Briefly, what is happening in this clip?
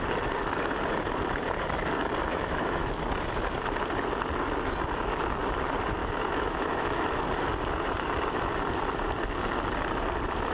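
Drift trike rolling fast downhill on asphalt: a steady, loud rush of tyre and hard plastic rear-wheel sleeve noise on the road surface, mixed with heavy wind buffeting on the helmet-mounted microphone.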